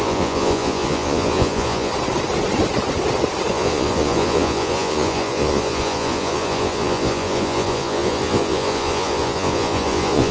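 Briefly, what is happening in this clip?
Gulf surf washing steadily onto a shallow sandy beach, with wind buffeting the microphone as a low rumble.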